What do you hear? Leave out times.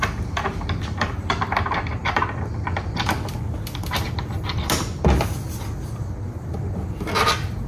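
Light clicks and taps of hands handling the head of a battery-powered hydraulic crimping tool.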